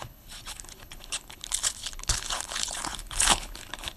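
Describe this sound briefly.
Plastic cello wrappers of trading-card packs being torn open and crinkled, with cards handled in between; an irregular crackle that comes and goes.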